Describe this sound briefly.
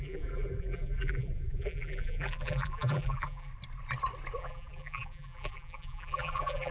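Water sloshing, gurgling and bubbling around a camera at the waterline as it dips under and surfaces beside a swimming dog.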